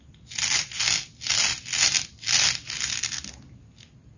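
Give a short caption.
Plastic toy fruit halves being pulled apart at their hook-and-loop pads.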